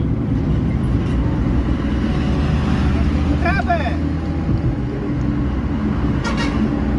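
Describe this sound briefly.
Steady engine drone with tyre and road noise inside the cabin of a Maruti Suzuki Eeco van cruising on a highway, with voices talking over it now and then.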